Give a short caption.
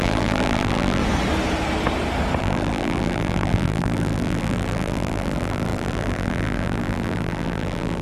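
Steady outdoor urban background of distant engines and road traffic, with a low engine hum holding steady pitches. A few sharp clicks cut through it.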